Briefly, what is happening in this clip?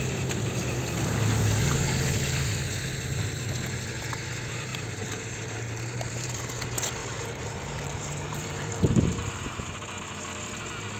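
Motor of a homemade radio-controlled toy tractor running: a low drone that shifts up and down in pitch as it drives.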